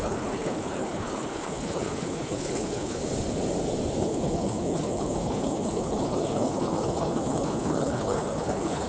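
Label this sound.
wind and water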